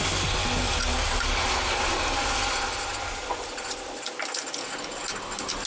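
Scattered sharp clicks and clinks of hand tools on metal, over a low steady rumble that fades out about halfway through.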